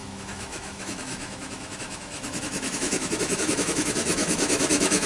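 Colored pencil scratching across paper in quick back-and-forth coloring strokes, about six a second. The strokes grow louder from about two seconds in.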